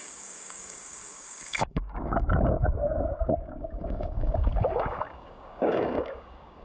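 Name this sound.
water splashing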